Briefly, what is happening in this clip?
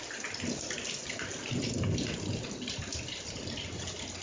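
Heavy monsoon thunderstorm rain: a steady hiss of downpour with close drips and splashes.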